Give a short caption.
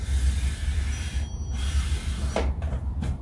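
Handheld stud finder sliding and rubbing over the painted soffit and wall, with a few faint short high beeps now and then, over a steady low hum.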